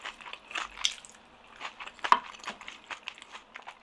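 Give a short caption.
Close-miked eating sounds: chewing, lip smacks and wet mouth clicks of someone eating jjajang (black-bean-sauce noodles and rice), with a few louder smacks.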